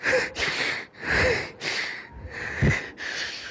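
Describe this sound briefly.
A man sobbing.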